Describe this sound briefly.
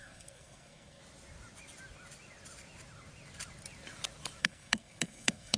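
The back of a small axe head hammering short wooden stakes into sandy ground.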